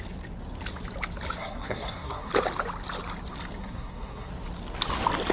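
Hooked sheepshead splashing at the surface beside an inflatable kayak as it is brought in, with bursts of splashing about two and a half seconds in and again near the end, over a steady low rumble.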